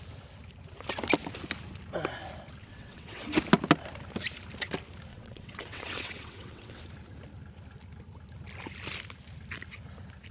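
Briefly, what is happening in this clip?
Dry marsh reeds crackling and snapping and wet mud squelching as they are handled by hand, in irregular sharp cracks and short scuffling clusters over a steady low rumble.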